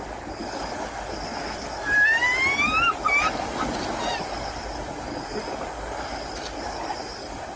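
Steady low rush of moving river water. About a third of the way in, a loud rising call with overtones lasts about a second, followed by a couple of short sharp sounds. Faint short high chirps repeat about once a second throughout.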